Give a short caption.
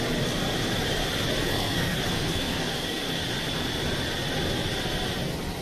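Shonan Monorail Series 5000 suspended monorail car running, heard from inside the car.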